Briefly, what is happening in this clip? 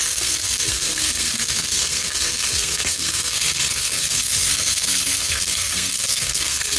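T-bone steaks and bell peppers sizzling in butter in a cast-iron grill pan, a steady frying hiss, with a few light clicks of metal tongs against the pan as the peppers are turned.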